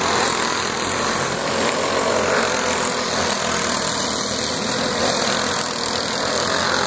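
Racing go-kart engines running on a dirt oval, their pitch rising and falling as the karts lap.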